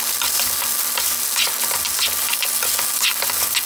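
Vegetable fried rice with egg sizzling in a hot skillet, stirred and scraped with a plastic slotted spatula. It is a steady hiss with frequent irregular scraping ticks.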